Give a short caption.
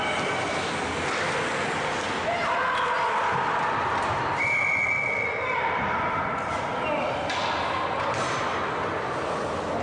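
Ice rink noise at a youth hockey game: spectators shouting and cheering, with thuds of pucks, sticks and players against the boards.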